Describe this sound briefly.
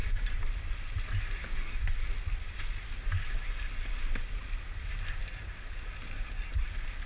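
Choppy water lapping and slapping against a plastic kayak's hull.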